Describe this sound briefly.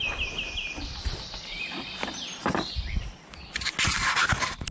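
Woodland birds chirping and singing over the low rumble and wind buffeting of an electric unicycle ride along a bumpy dirt trail.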